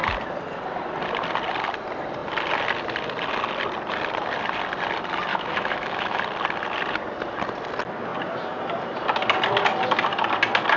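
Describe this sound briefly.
Fast, continuous typing on a full-size non-mechanical keyboard.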